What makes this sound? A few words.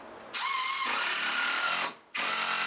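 cordless drill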